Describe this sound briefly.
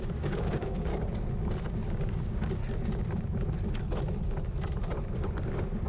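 Wind buffeting the microphone with a steady low rumble while a cyclocross bike is ridden fast over rough ground, with frequent sharp rattles and knocks from the bike and its mount.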